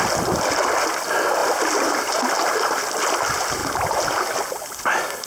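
A person wading through marsh water in waders, with steady sloshing and swishing of water that fades near the end.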